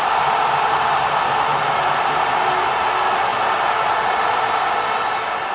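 A steady rushing noise that cuts off suddenly at the end.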